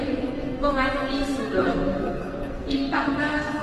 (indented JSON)
{
  "title": "Chartres, France - Mass in the Chartres cathedral",
  "date": "2017-08-05 18:45:00",
  "description": "An excerpt of of the mass in the Chartres cathedral. It's a quite traditional rite, as small parts are in latin.",
  "latitude": "48.45",
  "longitude": "1.49",
  "altitude": "163",
  "timezone": "Europe/Paris"
}